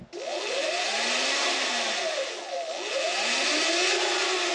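Sur-Ron electric dirt bike's motor whining, its pitch rising and falling about three times as the throttle is worked, over a loud steady rushing noise.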